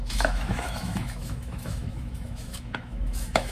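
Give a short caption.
Scattered knocks, taps and clicks of kitchen utensils and dishes being handled on a counter, some of them sharper and louder, over a steady low hum.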